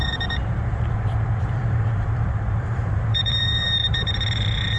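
Handheld metal-detecting pinpointer probe sounding a steady high-pitched alert tone as it finds a metal target in a plug of dirt, briefly at the start and again for about two seconds near the end. A steady low hum runs underneath.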